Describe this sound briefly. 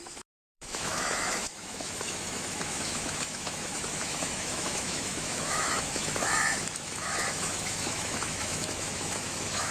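Steady rain falling, an even hiss of drops on leaves and the ground.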